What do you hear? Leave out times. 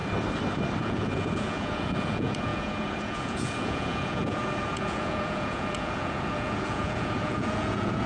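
CP series 2240 electric multiple unit running along the platform.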